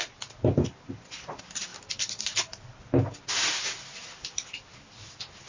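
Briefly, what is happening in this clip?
Plastic wrapping crinkling and rustling as drinking glasses are unwrapped.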